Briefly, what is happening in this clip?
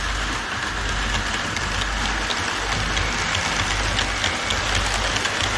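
HO-scale model trains rolling on Kato Unitrack plastic viaduct track: a steady hiss of wheels and motors with a fine crackle of clicks.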